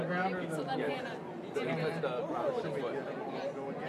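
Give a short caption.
Several people talking over one another: an overlapping chatter of voices in a large, echoing hall.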